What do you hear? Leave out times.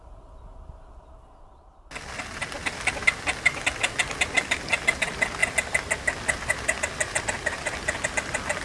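Great crested grebe calling.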